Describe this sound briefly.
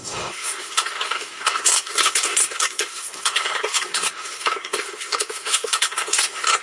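Long thin rolling pin (oklava) rolling out yufka dough on a plastic-covered marble slab.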